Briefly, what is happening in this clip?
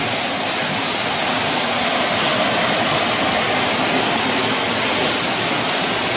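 Rotary egg-breaking machine running: a steady hissing, rattling mechanical noise.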